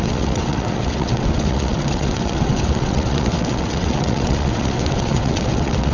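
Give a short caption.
Steady engine and tyre noise heard inside a car's cabin while driving on a snowy, slushy road.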